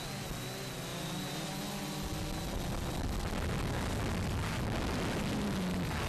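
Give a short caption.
Quadcopter's electric motors and propellers whining as heard from the aircraft's own camera, the pitch wavering up and down as the throttle changes, with wind rumbling on the microphone.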